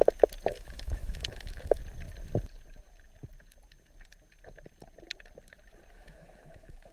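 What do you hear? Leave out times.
Underwater ambience.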